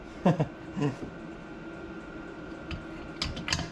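Two short vocal sounds falling in pitch early on, then a few light, sharp metallic clicks near the end as a diesel heater's blower fan assembly is handled and seated onto its finned aluminium body, over a steady background hum.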